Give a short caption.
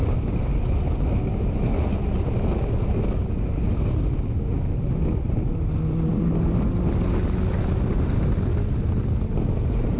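Race car engine heard from onboard at racing speed, its revs climbing in repeated rising sweeps and dropping back through gear changes, under a heavy rumble of wind on the microphone.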